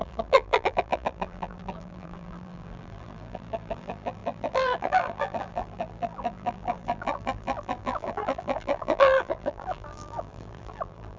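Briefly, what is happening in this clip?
Hens clucking: fast runs of short, repeated clucks, with a few louder squawks standing out of them.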